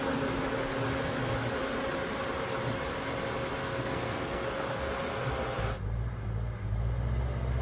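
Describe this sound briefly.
Bull backhoe loader's diesel engine running as the machine drives along a road.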